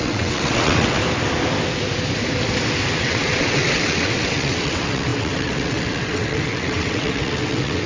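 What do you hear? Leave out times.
Steady wash of small waves on a sandy seashore, mixed with wind rumbling on the phone's microphone.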